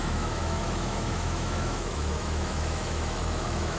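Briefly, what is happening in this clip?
Passenger river boat's engine running loud under way, a heavy steady rumble heard on board.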